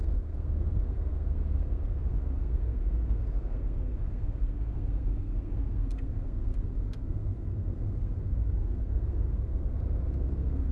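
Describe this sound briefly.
A 1991 Mercedes-Benz 190D 2.5 Turbo's OM602 five-cylinder turbodiesel pulling the car along, heard from inside the cabin over a steady low road rumble. The engine note rises and falls a few times as the revs change.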